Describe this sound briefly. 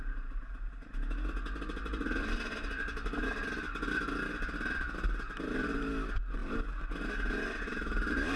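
Dirt bike engine heard from a helmet-mounted camera while riding over a rocky creek-bed trail, the engine note rising and falling with the throttle.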